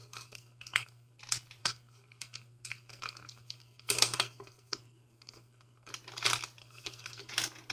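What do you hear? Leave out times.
Sheet of origami paper rustling and crinkling as it is folded and its creases pressed flat by hand. It comes in irregular bursts.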